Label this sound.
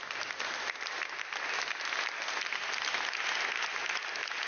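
applause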